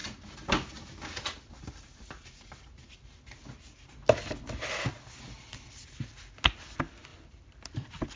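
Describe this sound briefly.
Rustling and soft knocks of a cardboard Blu-ray box and its paper booklet being handled: the booklet is slid out of the box and opened.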